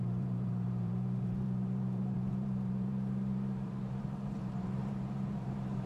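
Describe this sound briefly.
Ford Capri's engine heard from inside the cabin, running steadily.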